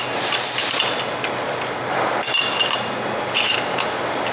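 Steel brake-pad backing plates clinking as they are set one by one into the cavities of a steel brake-pad mould: a series of sharp metallic clinks that ring briefly, several in quick succession about halfway through, with a short hiss near the start.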